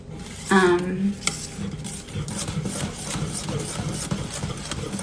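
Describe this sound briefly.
A whisk stirring batter in a stainless steel mixing bowl, making irregular clicks and scrapes of metal on metal.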